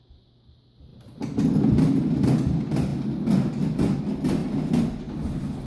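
Plastic wheels of a toy shopping cart rolling over a hardwood floor: a steady rumble with rattling clicks, starting about one and a half seconds in.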